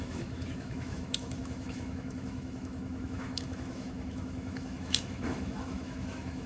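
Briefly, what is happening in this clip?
A machine running with a steady low hum, with a few light clicks.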